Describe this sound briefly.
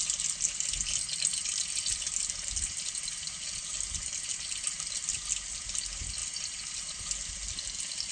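Bathroom tap running steadily into the sink, with soft low bumps now and then.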